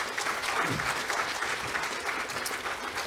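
A congregation applauding: many hands clapping steadily, easing off slightly near the end.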